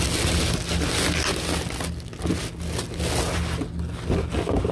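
Wrapping around a diecast car crinkling and tearing as it is pulled off by hand, in irregular rustles. There is a sharp crackle about one and a half seconds in and a dull knock near the end.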